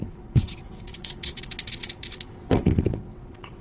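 Dice thrown and tumbling on a table mat: a couple of knocks, a quick run of light clicking, then a sharper knock near the end as they settle.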